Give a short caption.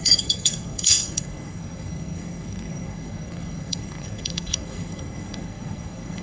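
Small metal and polymer clicks and clacks of Sig Sauer P320 pistol parts being handled and fitted as the fire control unit goes back into the grip module.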